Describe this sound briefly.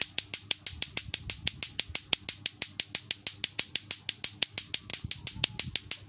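Lato-lato clackers: two hard plastic balls on a cord swung up and down, striking each other in a fast, steady, unbroken rhythm of sharp clacks.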